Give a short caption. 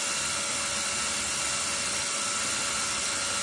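Bosch cordless drill running steadily with a high whine while driving a self-tapping screw through the plastic wall of a soap-dispenser refill bottle.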